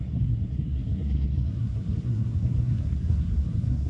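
Steady low engine and exhaust rumble of classic 1960s Ford F-100 pickup trucks driving past.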